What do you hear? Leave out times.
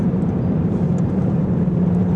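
Porsche 996 Carrera 2's flat-six engine, heard from inside the cabin, running hard on track.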